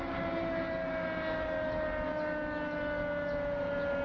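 Fire engine's Federal Q mechanical siren winding down: one long tone sliding slowly and steadily lower in pitch, over traffic noise.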